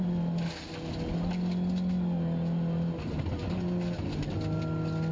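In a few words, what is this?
car engine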